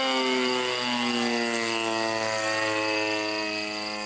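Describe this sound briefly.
RCGF 26cc single-cylinder two-stroke petrol engine of a model biplane running in flight, its pitch rising and falling.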